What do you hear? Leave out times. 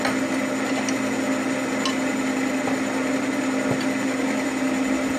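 Wood lathe running with a steady motor hum while a turning tool cuts the spinning pecan bowl blank.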